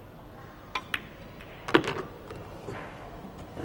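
Pool shot: two sharp clicks in quick succession about a second in, as the cue tip strikes the cue ball and the cue ball hits an object ball. A louder knock follows about two seconds in, then softer knocks of balls on the table.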